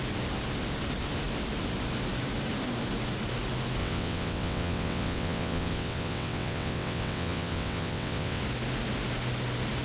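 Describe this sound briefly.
Jet truck's jet engine running, heard from a camera mounted on the truck as a loud, steady rushing noise that holds the same level throughout.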